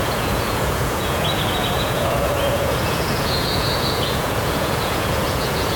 Skinny dip, Loch Awe, Scotland